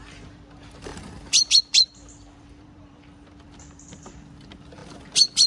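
Small songbirds calling at a seed-feeding spot: sharp, short high calls, three in quick succession about one and a half seconds in and two more near the end. Fainter thin high whistles come from farther off, over a steady low hum.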